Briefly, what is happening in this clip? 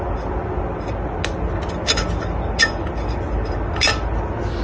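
A handful of light metallic clicks as clutch plates are set by hand into a 4L60E automatic transmission case, the plate tabs knocking against the case as they seat. The clicks are spaced irregularly.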